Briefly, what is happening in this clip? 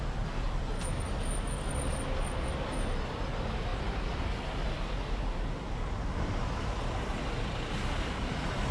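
Taxi interior and road noise: a steady low engine and tyre rumble.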